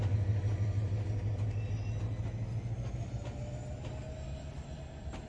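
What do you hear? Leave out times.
Diesel-electric locomotive hauling a passenger train past.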